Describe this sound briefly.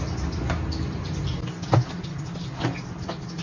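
Kitchen knife slicing tomatoes on a cutting board.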